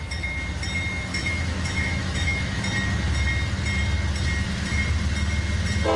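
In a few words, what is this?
train horn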